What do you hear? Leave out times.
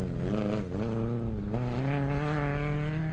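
Rally Lada saloons' four-cylinder engines revving hard, the pitch climbing and dropping repeatedly with gear changes and lifts.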